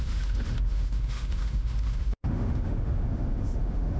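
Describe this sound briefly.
Car driving along a road, heard from inside: a loud rush of road and wind noise, heavy in the lows, with wind buffeting the microphone through the partly open window.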